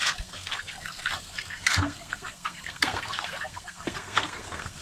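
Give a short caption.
Kitchen tap running into a stainless-steel sink while dishes and utensils are rinsed, with frequent clinks and knocks of metal and crockery against the sink.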